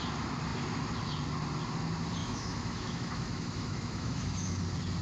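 Steady low background hum with faint bird chirps here and there.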